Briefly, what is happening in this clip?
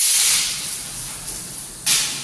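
Hammer blows on metal: four sharp strikes, unevenly spaced, each ringing out briefly.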